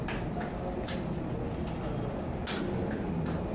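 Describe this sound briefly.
Bhatura deep-frying in hot oil in an iron kadhai, a steady sizzle, with about five sharp clicks of a steel slotted spoon against the pan as the bread is turned and pressed down.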